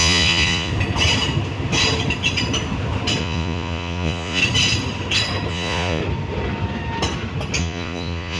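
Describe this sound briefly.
Train wheel flanges rubbing against the rails, squealing and creaking in several separate bursts as the train leaves the station. Under the squeals runs the rumble and clatter of the carriage rolling over the track, heard from aboard the train.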